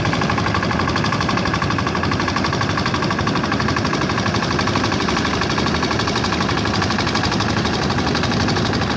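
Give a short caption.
Motorboat engine idling steadily, an even mechanical hum that does not change.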